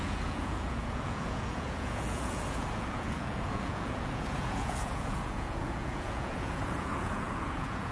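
Steady road traffic noise from cars on the road alongside, a heavy low rumble under an even hiss.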